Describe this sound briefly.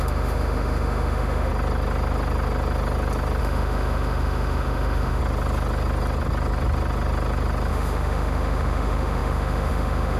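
Safari vehicle's engine idling steadily with a low hum.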